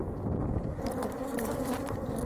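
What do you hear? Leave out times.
Honeybees from an opened hive buzzing in a steady hum close around the beekeeper, the colony stirred up as its frames are handled.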